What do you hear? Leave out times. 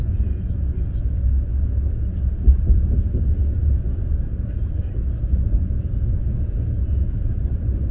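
Steady low rumble of an Alfa Pendular electric tilting train running at speed, heard from inside the passenger cabin.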